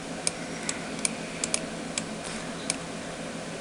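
Computer mouse button clicking, about eight short sharp clicks at irregular intervals, as letters are drawn stroke by stroke; a faint steady low hum underneath.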